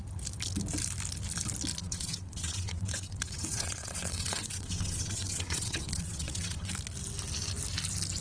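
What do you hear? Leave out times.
Water pouring steadily from a plastic watering can's spout onto loose soil in a bucket, over a steady low rumble.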